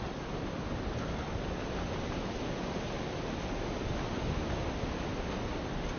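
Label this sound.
river rapids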